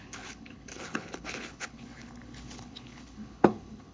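Small handling noises from objects being moved about on a work surface: brief scrapes and rustles over the first couple of seconds, then one sharp click about three and a half seconds in.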